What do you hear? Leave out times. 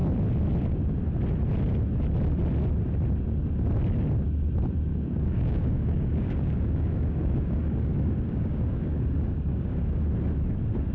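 Wind rushing over a helmet-mounted microphone on a moving sport motorcycle, loud and steady, with the motorcycle's engine note faintly underneath.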